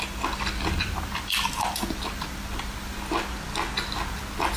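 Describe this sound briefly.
Close-miked eating sounds as a person bites and chews cooked octopus. Wet mouth sounds and chewing run throughout, with louder bites now and then.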